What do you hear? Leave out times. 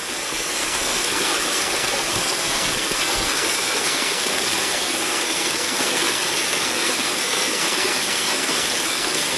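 Small forest stream running over rocks and pouring through a short cascade into a pool.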